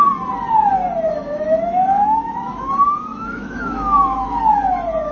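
A siren wailing in slow rising and falling sweeps, about one full cycle every four seconds, with traffic rumbling underneath.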